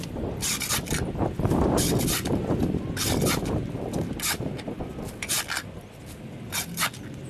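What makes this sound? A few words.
small engine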